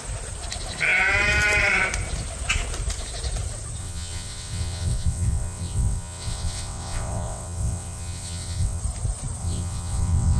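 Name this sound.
sheep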